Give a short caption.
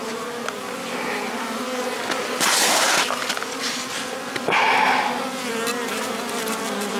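Honeybees buzzing in flight around a busy hive entrance: a steady low hum.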